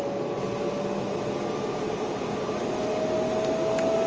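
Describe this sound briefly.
Embraer 195's General Electric CF34-10E turbofan engines spooling up to takeoff thrust, heard from the cabin over the wing.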